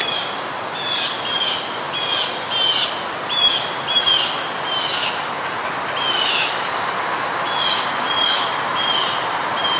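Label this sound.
bird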